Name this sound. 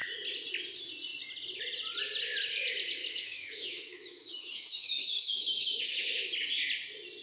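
chalk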